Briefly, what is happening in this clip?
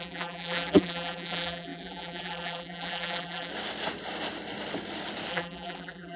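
Rustling and crackling handling noise as the phone rubs against hair.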